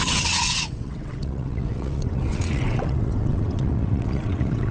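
Steel tape measure blade pulled out with a brief rasping rush lasting under a second near the start. A fainter scrape and a few small clicks follow as it is laid along the fish, over a steady low hum.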